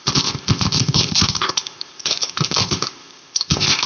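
Computer keyboard typing in three quick bursts of keystrokes with short pauses between them.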